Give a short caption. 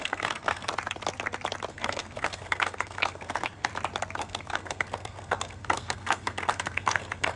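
Crowd applauding: many hands clapping densely and continuously, over a low steady hum.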